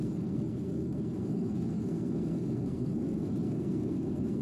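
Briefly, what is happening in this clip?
Steady, loud cabin noise inside a Boeing 737 in flight: the low drone of the jet engines and the rush of air along the fuselage, unchanging throughout.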